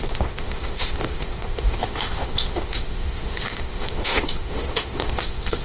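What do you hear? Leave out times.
Close-miked chewing and mouth sounds of a person eating rice and curry by hand: a steady run of wet smacks and clicks, with a denser, louder stretch late on.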